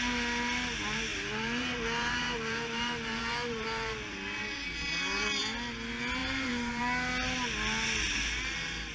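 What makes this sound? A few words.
snowmobile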